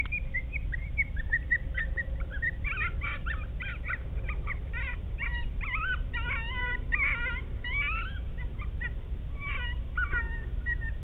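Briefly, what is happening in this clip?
A group of coyotes yipping and howling. Rapid high yips and warbling calls run throughout.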